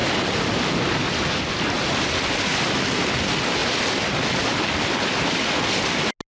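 Wind buffeting the microphone over choppy sea around a sailing yacht, a steady rush that drops out for a split second near the end.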